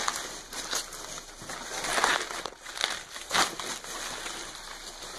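Pink plastic bubble wrap crinkling as it is pulled off an instrument cluster by hand: an uneven run of crinkles, loudest about two and a half and nearly three and a half seconds in.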